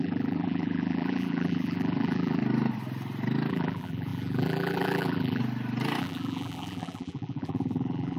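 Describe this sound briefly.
Yamaha ATV engine running at low revs as the four-wheeler wades through a muddy puddle, with water sloshing around the tyres.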